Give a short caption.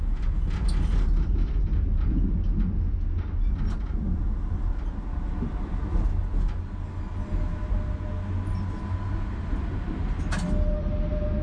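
Tram running along its track.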